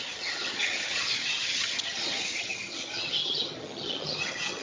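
Outdoor ambience with birds chirping over a steady background hiss, and two short sharp clicks about two seconds in.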